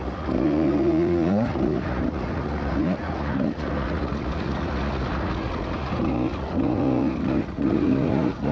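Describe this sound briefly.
Husqvarna TE 150 two-stroke enduro motorcycle engine being ridden hard, the revs climbing and dropping over and over with throttle bursts and gear changes. There are a few brief throttle-offs.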